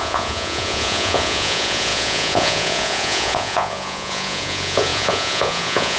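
Cauliflower stir fry sizzling steadily in a non-stick pan while a wooden spatula stirs it. The spatula knocks against the pan about nine times at uneven intervals, and several of the knocks leave a short ring.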